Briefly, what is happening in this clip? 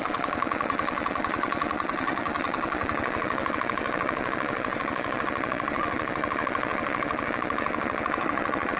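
Walk-behind power reaper's small engine running steadily under load as it cuts standing rice, with a rapid, even firing beat.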